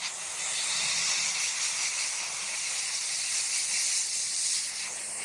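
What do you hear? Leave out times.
Handheld sandblast gun with a bottle hopper blasting abrasive onto a steel cleaver blade.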